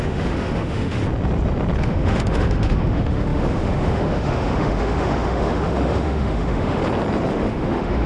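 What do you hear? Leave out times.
Wind rumbling on the microphone over steady road and engine noise from a moving vehicle.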